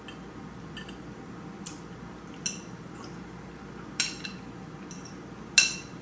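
Metal fork clinking against a ceramic bowl while eating: several light, sharp clinks at uneven intervals, the loudest a little before six seconds in, over a steady low background hum.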